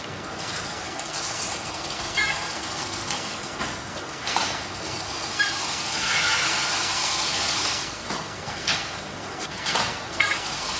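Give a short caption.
Automatic chain link fence weaving machine running.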